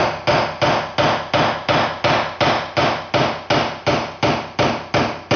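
Hammer tapping a small nail into a wooden cabinet face frame. The light strikes come in a steady rhythm of about three a second, and each rings briefly.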